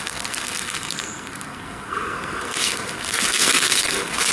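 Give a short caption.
Footsteps crunching through dry leaf litter.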